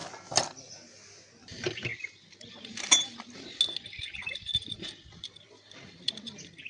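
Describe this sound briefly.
Motorcycle clutch parts clinking and clattering as they are handled.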